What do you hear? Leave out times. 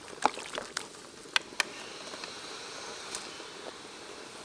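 A pot of soup boiling, bubbling with sharp pops and crackles.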